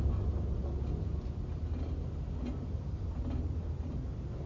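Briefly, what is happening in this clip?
Heavy crane engine running steadily with a low rumble.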